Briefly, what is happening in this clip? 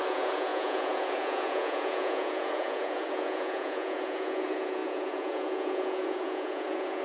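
Truck-mounted TDM-M10 fog cannon running, its large fan blowing out disinfectant mist.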